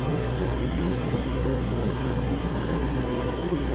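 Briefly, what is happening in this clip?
Kubota M6060 tractor's four-cylinder diesel engine running steadily under way, heard close from the operator's seat.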